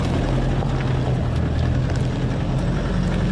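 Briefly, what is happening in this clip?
Four-wheel drive engine running steadily at low revs as it crawls over a rocky track.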